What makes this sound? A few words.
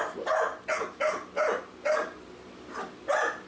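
dog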